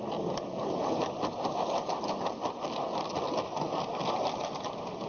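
Model Croydon Tramlink tram running along its track: a steady mechanical whirr from its small motor and gearing, with many quick clicks scattered through it.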